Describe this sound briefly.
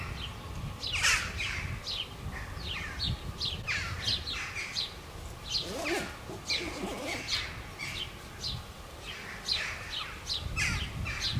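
Songbirds chirping and singing, many short high calls one after another, with stretches of low rumbling noise underneath.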